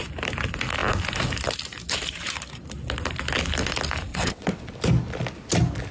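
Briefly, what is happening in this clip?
Fluffy slime being squeezed, pressed and kneaded by hand.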